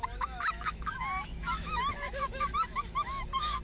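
Several people laughing hard in high-pitched, quickly repeated squeals inside a moving vehicle's cabin, over the low, steady rumble of the engine and road.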